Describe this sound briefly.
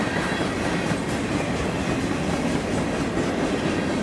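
A mixed freight train's cars rolling past close by: a steady rumble and clatter of steel wheels on the rails.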